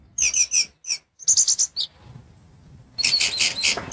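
Orange-headed thrush (anis merah) singing: quick phrases of short, sharp, high notes, with a pause of about a second in the middle before a denser run near the end.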